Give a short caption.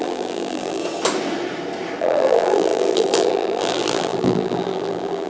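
Henglong RC Tiger I tank driving.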